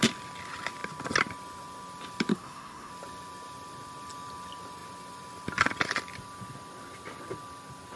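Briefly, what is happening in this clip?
Kitchen handling sounds while cooking: scattered sharp knocks and clicks as an egg carton and a glass bowl are set on a stone counter and an egg is cracked into the bowl, over a faint steady sizzle of bacon frying in a pan on the stove.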